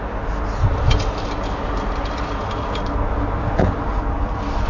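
Spider excavator diesel engine being turned over by hand: a few scattered clicks and knocks over a steady low background. The engine turns freely and feels like it has absolutely zero compression.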